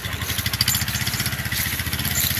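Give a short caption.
Suzuki motorcycle engine running with a fast, even pulse as the bike pulls away in first gear, growing fainter as it rides off.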